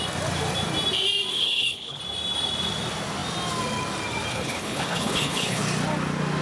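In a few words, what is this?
road traffic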